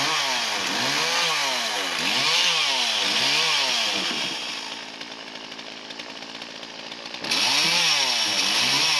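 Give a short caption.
Husqvarna 142 two-stroke chainsaw cutting slab wood into short firewood pieces.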